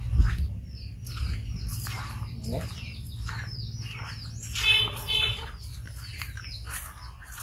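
Birds chirping and tweeting, many short calls, with a louder two-part call about four and a half seconds in, over a faint low rumble.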